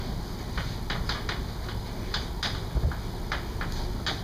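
Chalk writing on a blackboard: a string of about ten irregular short taps and clicks as letters are written.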